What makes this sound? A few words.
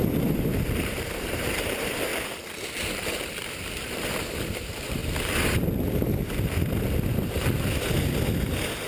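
wind noise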